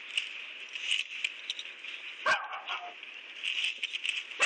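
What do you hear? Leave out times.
A dog barking.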